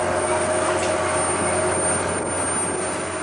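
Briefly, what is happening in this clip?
Work-boat engines running steadily: a constant mechanical drone with a pitched hum.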